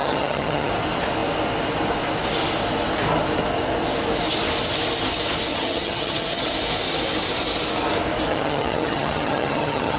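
Running water hissing in a strong spray for about four seconds near the middle, with a shorter, weaker run of water a little before it, over a steady background hum.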